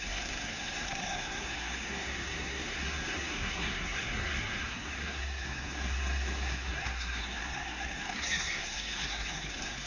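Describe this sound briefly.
Go-kart engine running hard under the driver, its pitch repeatedly rising and falling as the kart accelerates down the straights and slows into corners, over a steady heavy low rumble.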